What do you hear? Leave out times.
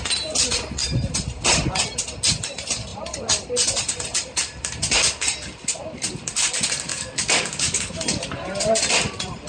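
Many air rifles firing along a benchrest line in a timed silhouette match.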